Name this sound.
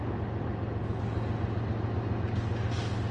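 diesel locomotive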